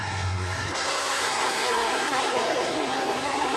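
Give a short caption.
Diesel freight locomotives running past with a deep steady drone.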